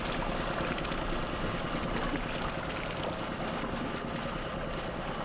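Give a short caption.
Boat engine running steadily at trolling speed, with water noise around the hull.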